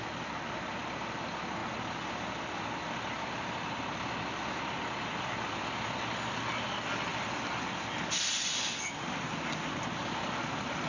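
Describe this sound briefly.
Fire apparatus diesel engine running steadily at the scene.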